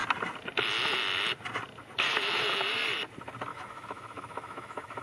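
Two short whirring bursts from a small motor inside the camcorder, each under a second and cutting off sharply, with a wavering whine and faint clicks around them.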